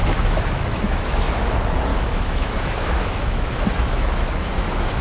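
Steady outdoor ambience of wind and water: an even rushing hiss with a low rumble underneath.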